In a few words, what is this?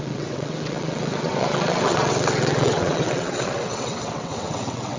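vehicle engine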